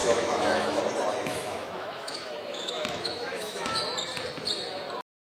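Basketballs bouncing on a hardwood court as sharp scattered knocks, under indistinct voices echoing in a large hall. The sound cuts off suddenly about five seconds in.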